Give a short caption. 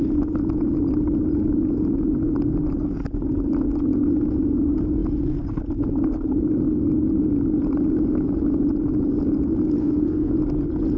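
Steady, loud wind noise on the microphone of a camera on a moving bicycle in strong wind, with scattered faint clicks and knocks.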